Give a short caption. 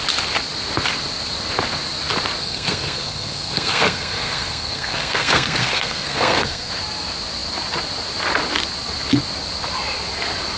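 Footsteps crunching irregularly on dry leaves and twigs on a forest floor, with a few sharper snaps and knocks, over a steady high-pitched insect buzz.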